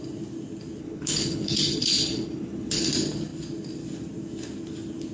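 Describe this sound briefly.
Metal clinking and scraping as a bolted contact wire splice is handled and fitted onto a piece of copper contact wire.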